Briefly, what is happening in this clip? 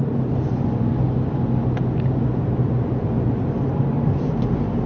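Car engine and cabin noise heard from inside the car.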